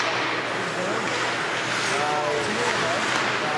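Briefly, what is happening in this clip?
Hockey arena ambience during play: spectators' overlapping chatter with several sharp knocks of sticks and puck on the ice and boards.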